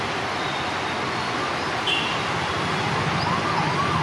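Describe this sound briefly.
Passenger train hauled by a WAP-7 electric locomotive approaching with a low rumble that grows louder.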